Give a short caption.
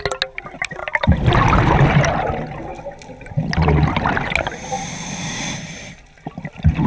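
Scuba regulator breathing underwater: repeated gurgling rushes of exhaust bubbles, one with each exhaled breath, with quieter pauses between breaths.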